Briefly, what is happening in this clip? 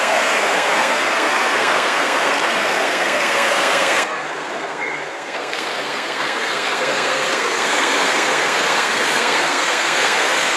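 Surf breaking and washing up a sandy beach.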